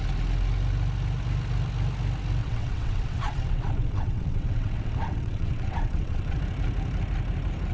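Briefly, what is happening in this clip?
John Deere farm tractor's diesel engine running steadily, coupled by its PTO to a dynamometer.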